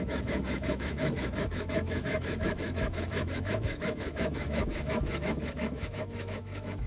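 Hand saw cutting through a wooden plank in rapid, even back-and-forth strokes.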